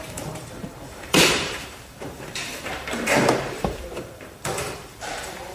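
Plastic dashboard trim strip of a Renault Scenic 3 being pried off with a plastic wedge tool: one loud snap about a second in as a metal retaining clip pops out of its hole, then quieter clicks and creaks of the plastic.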